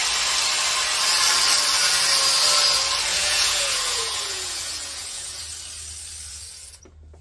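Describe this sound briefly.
Angle grinder running with its disc ground against a metal monitor-stand part, a spark test to tell the metal.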